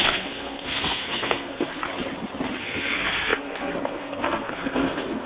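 Shallow river water running over rocks: a steady hiss that swells and fades several times, with a few light clicks.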